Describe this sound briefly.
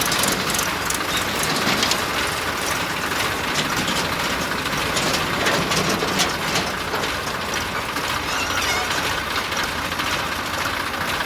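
Diesel engine of a JCB backhoe loader running under load as it digs and loads soil.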